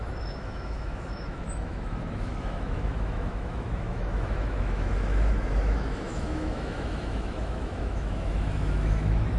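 Steady city street traffic noise: a dense rumble of vehicle engines.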